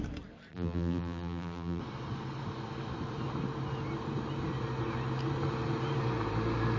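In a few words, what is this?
car engine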